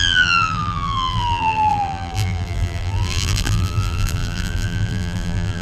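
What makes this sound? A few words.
siren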